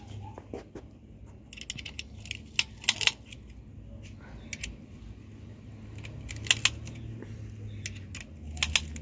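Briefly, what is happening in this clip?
Ratchet of a band-type piston ring compressor clicking as it is tightened around a piston with its key, in short bursts of rapid metallic clicks, over and over.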